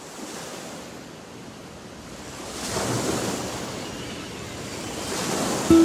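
Sea waves washing in, a hiss that fades in and swells twice. Near the end, plucked guitar notes begin over it.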